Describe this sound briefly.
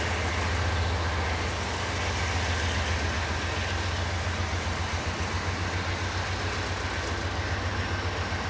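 A train rolling past steadily, with a thin steady high note above the low sound of the cars.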